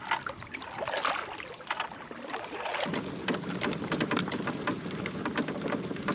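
A loaded fishing kayak being hauled over pavement, with rods and gear on board clattering and rattling in many short knocks. The noise grows denser and louder about halfway through, then cuts off abruptly near the end.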